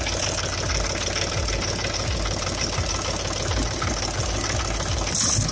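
Three-cylinder diesel engine of a Mahindra 275 TU tractor idling steadily, restarted after a diesel filter change and bleeding air from the fuel system. A short, loud noisy burst comes about five seconds in.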